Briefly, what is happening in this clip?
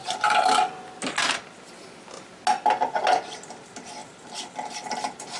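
LED light bulbs being unscrewed and screwed into a desk lamp socket, with scraping and clinking of the bulb bases and handling.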